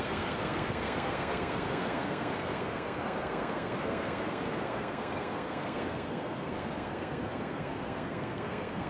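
Ocean surf breaking on the beach: a steady, unbroken wash of noise.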